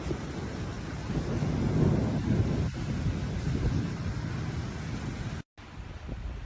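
Heavy rain pouring down hard in a storm, a dense steady roar with a low rumble under it. It cuts out for a split second near the end, then the downpour carries on, thinner in the low end.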